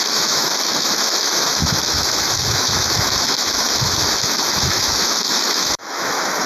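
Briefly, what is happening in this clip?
Heavy rain pouring down on open ground, a steady dense hiss.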